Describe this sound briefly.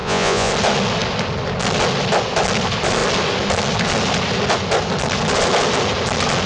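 Aerial fireworks display: a dense, unbroken barrage of shell bursts and bangs, many overlapping one another, loud throughout.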